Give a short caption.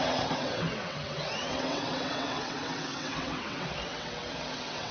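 Maytag Satellite vacuum cleaner running, a steady motor whine over rushing air, its pitch shifting now and then.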